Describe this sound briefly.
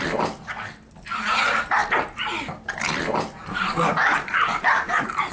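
Small Chihuahua-pug mix dog growling and barking in short, repeated bursts while spinning after her own tail.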